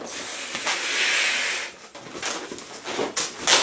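A latex modelling balloon blown up by mouth: a rush of breath for about two seconds, then a run of short latex squeaks and rubs as the inflated balloon is handled.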